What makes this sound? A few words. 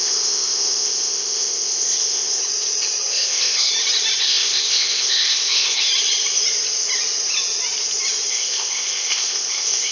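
monkey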